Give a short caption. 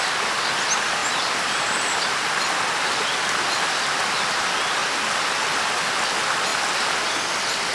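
Steady rushing outdoor ambience with faint, short high chirps scattered through it.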